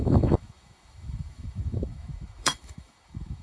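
Wind buffeting the microphone, cut off abruptly about half a second in. After it comes a quieter stretch with one sharp, short click past the middle.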